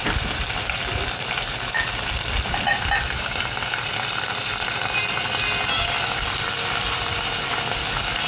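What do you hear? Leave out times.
Broccolini, diced onion and basil sizzling in a nonstick saucepan with a splash of water: a steady crackling sizzle with a few brief clicks.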